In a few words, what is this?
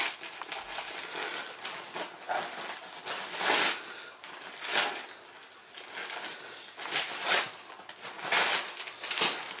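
wrapping paper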